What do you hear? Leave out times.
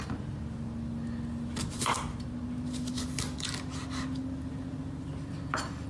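Chef's knife cutting a cucumber on a wooden cutting board.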